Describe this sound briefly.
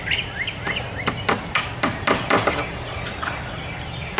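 Hammer blows on a wooden post-and-rail frame while fastening welded wire: a short run of about four strikes.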